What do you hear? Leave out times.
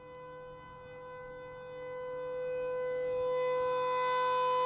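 Federal Signal Thunderbolt 1000 mechanical civil-defense siren sounding a steady single tone while its horn rotates.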